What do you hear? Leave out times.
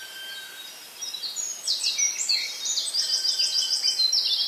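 Woodland birdsong.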